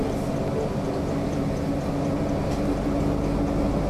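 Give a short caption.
Mercedes-Benz Citaro C2 city bus running, a steady engine drone with a low hum.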